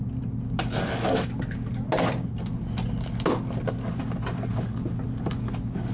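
A cardboard box being opened by hand: the packing tape is cut and the flaps are pulled apart, with cardboard rustling and two sharp knocks about two and three and a half seconds in, over a steady low hum.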